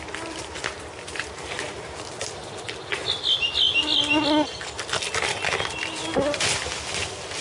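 A flying insect buzzes past for about a second and a half in the middle. Around it are scrapes and clicks of a man climbing down a tree trunk, with two loud knocks about six and a half seconds in.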